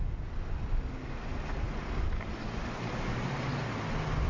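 Steady low rumble of motor vehicles, with a faint hum running through it.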